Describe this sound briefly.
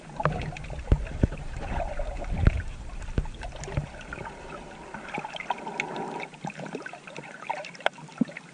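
Water sloshing and gurgling around a GoPro camera as a swimmer snorkels, with many scattered sharp clicks and three spells of low rumbling.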